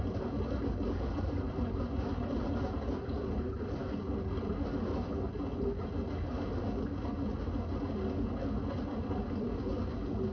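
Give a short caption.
Steady bubbling and water churn from an aquarium's air stone and submersible pump, over a low, even hum.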